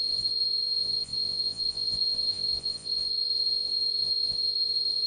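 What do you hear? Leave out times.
Ultrasonic lace cutting machine running.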